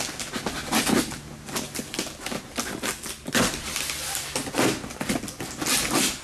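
Packing tape being ripped and peeled off a cardboard shipping box, with irregular crackling and several sharp, louder rips as the tape holds fast.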